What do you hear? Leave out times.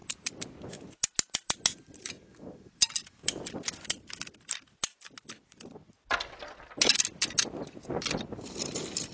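Rapid runs of sharp blows on wooden pallet boards as a pallet is knocked apart, broken by short pauses.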